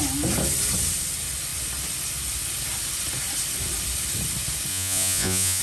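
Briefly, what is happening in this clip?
Chopped onions frying in hot oil in a pan, sizzling steadily.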